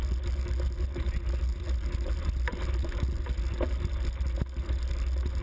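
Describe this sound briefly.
Steady low rumble of a vehicle riding along a bumpy forest dirt track, with scattered knocks and rattles from the bumps.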